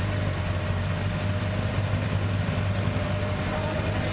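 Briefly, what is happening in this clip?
Motorcycle engine running at low speed as the bike rolls slowly.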